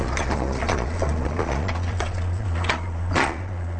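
Doosan mini excavator's diesel engine running steadily while the boom swings down and the bucket is set onto the dirt road, with a string of clanks and knocks from the bucket and arm; the loudest knock comes a little after three seconds in.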